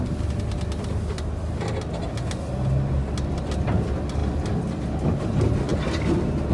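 Car driving along a sandy track, heard from on board: a steady low rumble with scattered clicks and ticks.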